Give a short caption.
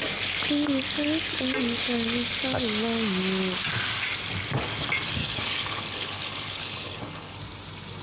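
Lamb chops sizzling in a hot stainless-steel frying pan as they are turned, with metal utensils clicking against the pan several times.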